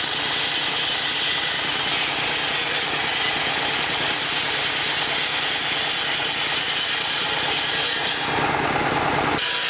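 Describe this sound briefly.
A table saw cutting a red wooden axe-handle blank, with the sound changing abruptly a few times.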